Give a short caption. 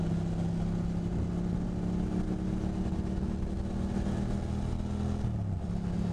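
Air-cooled L-twin of a 2006 Ducati Monster 620 pulling away and accelerating through the gears, heard from on the bike.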